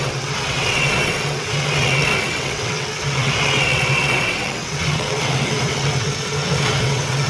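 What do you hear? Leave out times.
Electric drill running continuously, its bit boring into the edge of a wooden door through a lock mortising jig.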